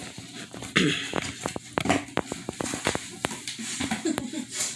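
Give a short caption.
A dog chewing and mouthing a cardboard box with its head pushed into it: irregular crunches, scrapes and knocks of cardboard.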